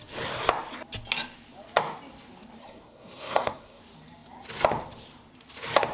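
Chef's knife slicing through peeled watermelon on a wooden cutting board: about six cuts, each a short swell of crunching through the flesh that ends in a knock of the blade against the board.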